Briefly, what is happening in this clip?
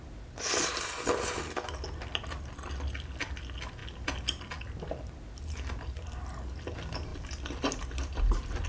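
A person slurping and chewing instant jjajang noodles (Chapagetti in black bean sauce), with four loud slurps spread through.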